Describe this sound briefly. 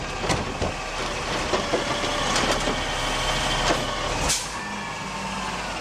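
Peterbilt 320 garbage truck with a DaDee Scorpion automated side-loader arm working a curbside collection.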